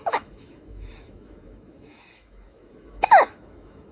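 A tabby kitten giving two short, high calls that fall in pitch, one just after the start and a louder one about three seconds later.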